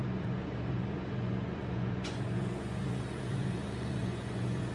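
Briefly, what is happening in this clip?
Steady low mechanical hum of a rolled-ice-cream machine's cold-plate refrigeration compressor running.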